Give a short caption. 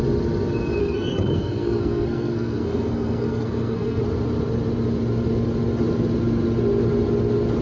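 Hydraulic power unit of a scrap metal baler running: an electric motor driving a hydraulic pump with a steady hum.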